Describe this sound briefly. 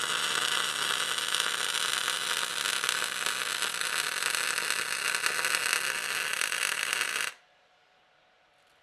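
MIG welder arc welding the steel snout of a torque converter.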